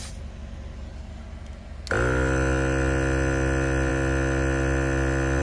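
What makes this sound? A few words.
air compressor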